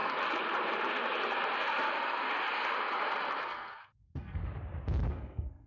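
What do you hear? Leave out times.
Controlled-demolition explosive charges firing at the guy-wire anchors of a tall transmission mast: a sudden loud blast.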